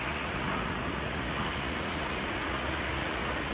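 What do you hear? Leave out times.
Boeing 787-8 airliner's Rolls-Royce Trent 1000 turbofans at takeoff thrust: loud, steady jet engine noise through the takeoff roll, lift-off and initial climb.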